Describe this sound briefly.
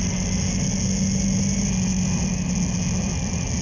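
Motorcycle engine running steadily at road speed, with an even rush of wind and road noise over it.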